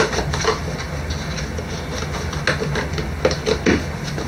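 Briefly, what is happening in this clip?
Cardboard boxes and small plastic accessories being handled: scattered taps, scrapes and rustles as items are lifted out of their cardboard inserts.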